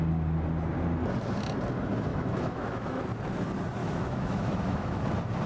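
VW bus driving at highway speed, heard from inside the cabin: a steady low engine drone for about the first second, then, after a cut, even road and wind rumble.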